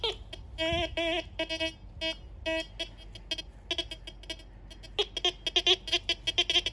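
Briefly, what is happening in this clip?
TX-850 metal detector beeping in a string of short pitched tones as its coil is swept over the soil pile and into the hole.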